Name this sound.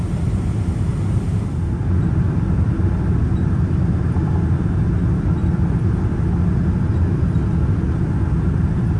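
airliner cabin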